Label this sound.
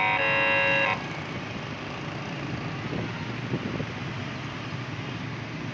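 crossing alarm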